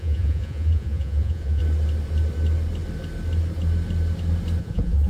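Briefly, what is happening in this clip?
Infiniti G37's 3.7-litre V6 with Ark Grip exhaust and Mishimoto intake tubes, heard from inside the cabin.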